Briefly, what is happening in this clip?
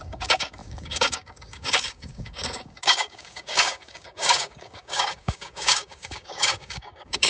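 Hook turning tool cutting a wooden bowl on a foot-powered pole lathe. It gives a burst of scraping and shaving on each downstroke of the treadle, in a steady rhythm.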